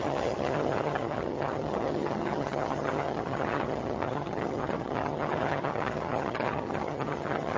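Steady rumble and rattle of a passenger train at speed, heard from inside the carriage as it crosses a steel bridge: wheels running on the rails with a dense clatter throughout and rushing air.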